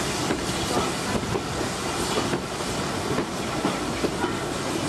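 Steam locomotive and its coach passing close by: a steady rumble of the train running on the track, with irregular clanks and clicks as the wheels cross the rail joints.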